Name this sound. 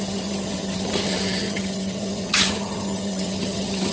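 electrical hum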